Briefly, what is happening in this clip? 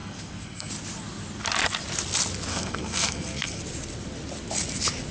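Scattered short crunches and scrapes of gravel and dirt being handled by hand, over a low steady rumble.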